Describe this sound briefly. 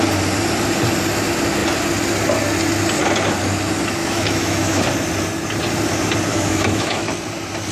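Heavy diesel engines of crawler excavators and a Caterpillar D5K bulldozer running together as they dig and push soil.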